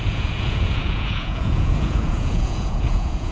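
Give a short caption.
Wind rushing over an action camera's microphone on a flying paraglider: a steady low rumble that swells and eases with the airflow.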